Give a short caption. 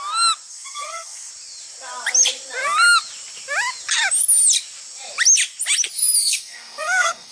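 Baby monkey crying in shrill squeals, over and over: about a dozen short, high calls, each arching up and down in pitch.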